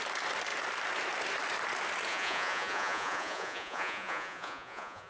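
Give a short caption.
Audience applauding a student's award.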